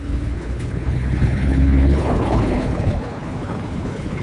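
A car passing close by on a road, its engine and tyre noise building to a peak about two seconds in and then fading as it goes away.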